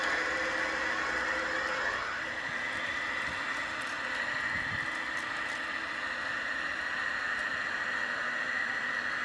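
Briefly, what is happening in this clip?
Gauge 1 model Class 66 diesel locomotive running with a train of bogie wagons: a steady drone with a constant high whine.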